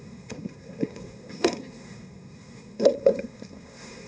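Mostly quiet room with a few faint, scattered clicks and small handling noises, and one sharper click about halfway through.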